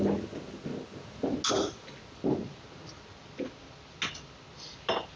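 Scattered single clicks, about one every half second to a second, from keys being pressed on a computer keyboard, with a short low sound at the very start.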